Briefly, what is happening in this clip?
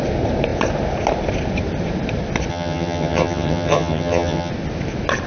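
Pickleball rally.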